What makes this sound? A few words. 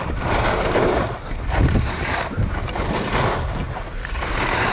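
skis on snow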